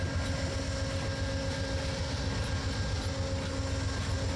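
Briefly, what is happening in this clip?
Amtrak passenger train rolling past on the rails: steady rumble with wheels clicking over rail joints.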